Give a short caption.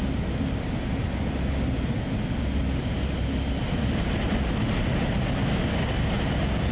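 Steady low rumble of a Hokkaido Shinkansen train running at speed, heard inside the passenger car.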